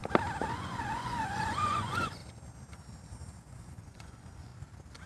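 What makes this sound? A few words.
RC car motor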